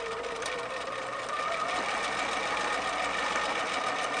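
Electric home sewing machine running steadily as it stitches a seam through layered cotton quilt pieces, a little louder from about one and a half seconds in.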